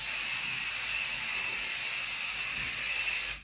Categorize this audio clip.
Sound effects > Objects / House appliances